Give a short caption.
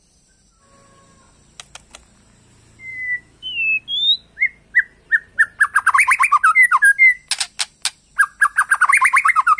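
White-rumped shama calling.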